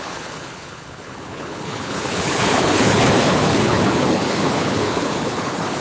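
Ocean surf on a beach: a wave swells up about one and a half seconds in, breaks, and washes back out slowly.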